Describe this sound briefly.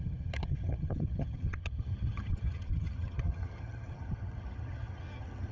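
Open-sided off-road truck driving over a rough dirt trail: its engine drones low while the body and seat rails rattle and clank over bumps.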